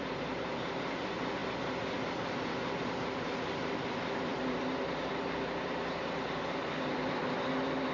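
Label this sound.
welder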